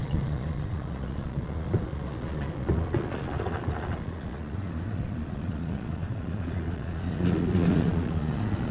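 CSX freight train's cars rolling away on the rails, a steady low rumble, with a brief louder rush about seven and a half seconds in.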